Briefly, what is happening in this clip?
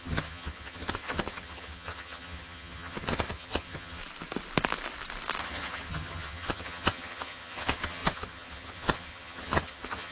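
Steady rain falling, with many sharp, close drop hits standing out over the hiss.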